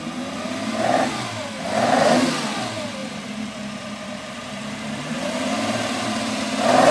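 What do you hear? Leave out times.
Racing car engine revving hard, its pitch climbing and falling again and again.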